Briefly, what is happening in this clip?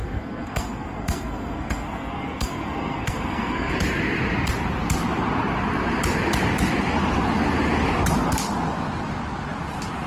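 Fireworks going off at close range.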